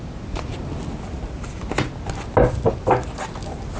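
Tarot cards being handled: a few light clicks and card slides, with one sharper tap a little past halfway.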